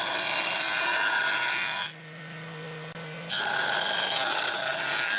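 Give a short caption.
Jointer planing a wooden beam in repeated passes.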